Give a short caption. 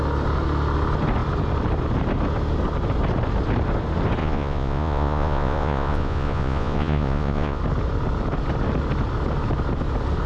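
A car driving along steadily: a constant low drone of engine and tyre noise with rushing wind.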